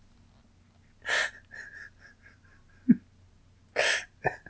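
A man's quiet, breathy laughter: a few wheezing bursts, with a quick run of short pulses between one and three seconds in and another burst near the end.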